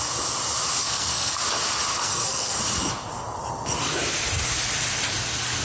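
Steady background hiss with a low hum, broken a few times by light knocks and clicks as the heavy motor housing is handled against the lathe chuck.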